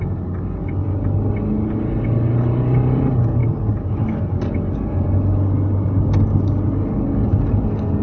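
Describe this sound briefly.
Car engine and road noise heard inside the cabin of a Dacia Duster 4x4 on the move.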